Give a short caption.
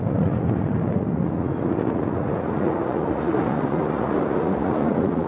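Avro Vulcan's four Olympus turbojet engines heard from the ground as the bomber flies overhead.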